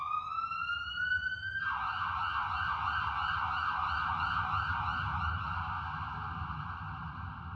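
Emergency vehicle siren: a rising wail that switches abruptly to a fast yelp about two seconds in, then slowly fades away.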